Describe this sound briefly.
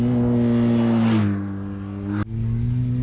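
BMW HP2 Sport's 1170 cc boxer twin running hard on track, its pitch rising and falling as the rider works through the revs and gears. Several brief rushes of noise come as the bike sweeps past.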